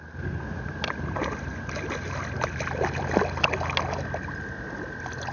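A hooked smallmouth bass splashing and thrashing at the water's surface as it is played in, with a run of irregular short splashes. A steady high tone hums in the background.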